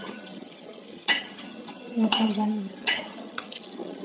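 Steel kitchen utensils clinking: a steel slotted spoon knocking against a steel kadhai and plate as roasted dry-date pieces are scooped out, about five sharp clinks roughly a second apart.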